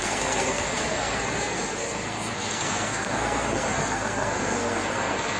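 Flatbed truck running along a rutted, muddy dirt track: steady engine and road noise, heard from the cab's open side window.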